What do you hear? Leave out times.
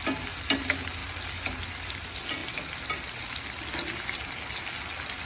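Battered yellow squash and onion chunks deep-frying in hot oil in a cast iron skillet: a steady sizzling crackle.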